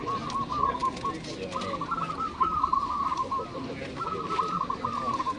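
Zebra doves (perkutut) cooing in quick runs of trilled notes, in three bouts with short breaks about one and three and a half seconds in.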